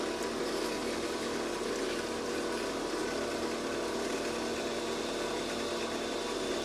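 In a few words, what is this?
drill press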